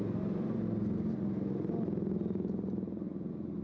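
A small engine running steadily close by: a deep, even rumble with a fast regular beat, the loudest sound throughout.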